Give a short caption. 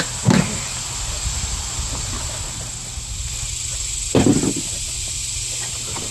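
Tools being handled: scattered knocks and clicks, about half a dozen.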